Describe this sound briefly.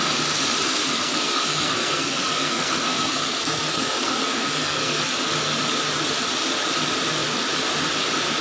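Chicken and vegetables sizzling steadily on a hot griddle pan over a portable gas stove.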